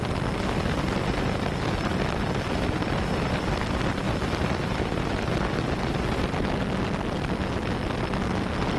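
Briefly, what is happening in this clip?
DJI Phantom 2 quadcopter's motors and propellers running steadily, picked up close by the camera on the drone, with wind rush.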